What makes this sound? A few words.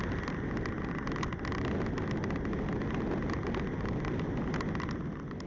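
wind noise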